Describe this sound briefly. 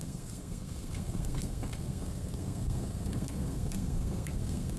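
Fire burning in a fireplace, with a steady low rumble and irregular crackles and pops scattered throughout.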